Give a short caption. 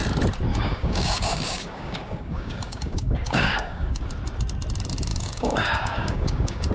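Wind rumbling on the microphone on an open boat, with intermittent mechanical clicks and whirs from a heavy fishing reel as line is worked against a hooked shark.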